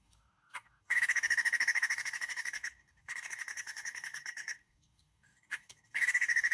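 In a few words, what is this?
laughingthrush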